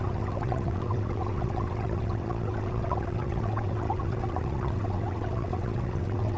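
Aquarium water trickling and bubbling steadily, with a constant low hum underneath.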